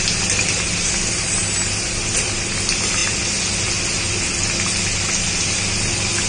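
Spring rolls deep-frying in hot oil in a metal kadhai, a steady sizzle, with a few light clicks of a slotted spoon against the pan as the rolls are turned.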